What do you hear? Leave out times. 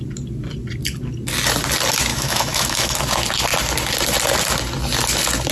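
A mouthful of crunchy corn snack mix (corn nuts, corn sticks, sesame chips) being chewed.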